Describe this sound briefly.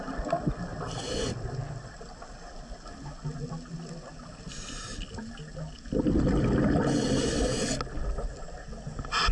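Scuba diver breathing on a regulator underwater.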